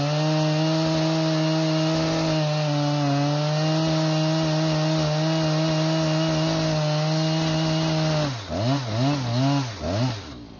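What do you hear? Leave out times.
Husqvarna 3120XP two-stroke chainsaw cutting into a large redwood log at full throttle, the engine note dipping slightly as it loads in the cut.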